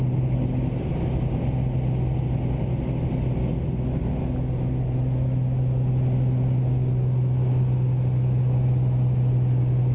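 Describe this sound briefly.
Small single-engine plane's engine and propeller droning steadily at takeoff power, heard from inside the cabin.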